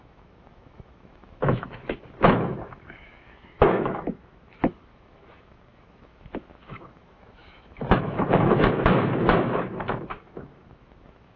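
Knocks and bangs of kitchen cupboard doors and things being handled: a few separate thuds in the first five seconds, then a dense clatter lasting about two seconds.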